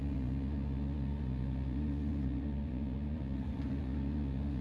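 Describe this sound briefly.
Engine of heavy equipment running steadily at an unchanging speed.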